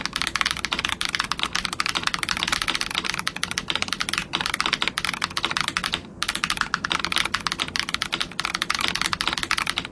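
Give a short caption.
Typing on a custom Idobao ID80 Crystal mechanical keyboard with Divinikey Oni linear switches, a polycarbonate plate, PE foam and Drop DCX ABS keycaps: a dense stream of keystroke clacks. It starts just after a brief silence.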